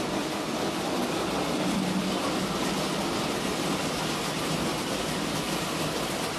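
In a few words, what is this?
model train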